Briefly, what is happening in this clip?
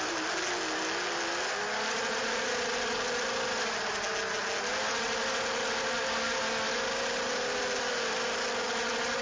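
DYS 1806 2300kv brushless motors and Gemfan 5040 propellers of a 250-class FPV quadcopter whining in flight, picked up by the onboard camera and heavily distorted. The pitch falls and climbs again several times as the throttle changes.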